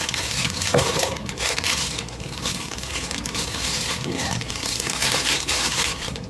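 Crinkling and rustling of a thin clear plastic bag wrapped around a laptop charger as it is handled and turned over in the hands, in irregular crackles.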